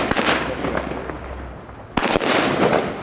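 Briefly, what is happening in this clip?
Cosmic Fireworks 'T-Rex Terror' barrage cake firing.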